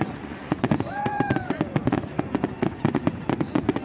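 Aerial fireworks display: a fast, uneven string of sharp bangs and crackles. A brief whistle rises and falls about a second in.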